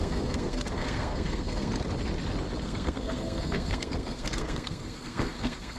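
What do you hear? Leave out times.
Mountain bike riding over a rough dirt trail: a steady rumble of tyres on the ground with the bike clattering and rattling over the bumps.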